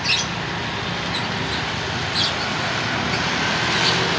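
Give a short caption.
Large diesel coach on a Hino RM280 chassis running slowly past on a wet road, a steady low engine rumble with tyre hiss, its telolet horn not sounded. Birds chirp briefly several times over it.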